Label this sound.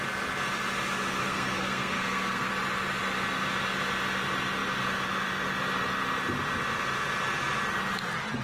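heat gun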